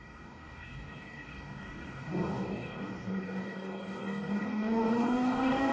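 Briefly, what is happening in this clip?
A siren wailing.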